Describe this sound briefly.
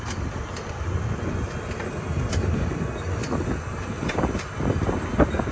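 Wind buffeting the microphone on a moving open-sided safari vehicle, over the vehicle's steady low running rumble, with scattered light rattles.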